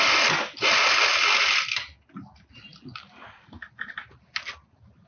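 Industrial sewing machine stitching fast, in two runs with a short pause under a second in, stopping about two seconds in while understitching the pocket-opening seam. Then fabric rustling and a few small clicks as the piece is handled at the needle.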